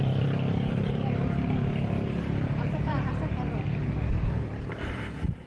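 An engine running steadily with a low hum that slowly fades over the last couple of seconds, with faint voices in the background. One sharp knock about five seconds in.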